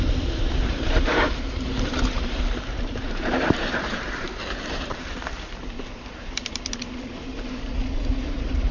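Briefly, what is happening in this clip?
Mountain bike in motion, with wind buffeting the helmet- or bike-mounted action camera's microphone as a steady low rumble. Tyres and frame rattle over the trail, with a steady hum and scattered sharp knocks and clatters.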